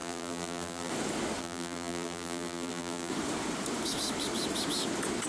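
Steady rain falling, an even hiss with no break. A few short light clicks come about three and a half to five seconds in.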